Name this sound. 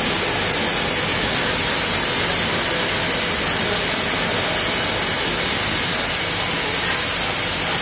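laser cutting machine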